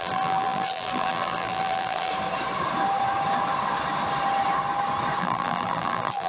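Canister vacuum cleaner running steadily, its motor whine over a rush of air as it sucks the air out of a plastic vacuum storage bag through the bag's valve, compressing the clothes inside. The airflow dips briefly twice.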